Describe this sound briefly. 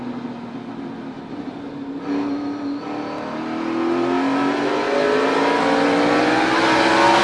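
NASCAR Cup Series stock cars' V8 engines racing on a road course.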